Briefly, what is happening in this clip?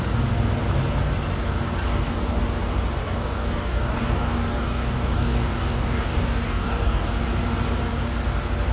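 Road traffic on a busy multi-lane street: a steady rumble of vehicles with a constant low hum.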